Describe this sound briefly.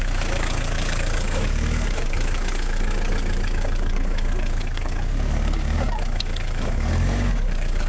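A vehicle engine running, heard from inside the cabin as a steady low rumble.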